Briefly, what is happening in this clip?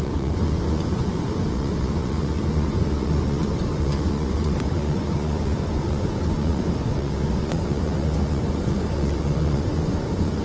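Steady airliner cabin noise in flight: the low, even rumble of the engines and rushing air heard from inside the passenger cabin.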